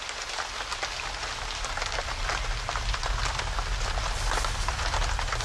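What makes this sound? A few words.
typewriter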